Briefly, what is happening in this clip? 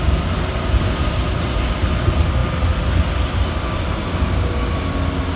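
Osaka Monorail straddle-beam train running at speed, heard from inside the front cab: a steady rumble of its rubber tyres and running gear on the concrete beam, with a faint motor whine drifting slowly down in pitch.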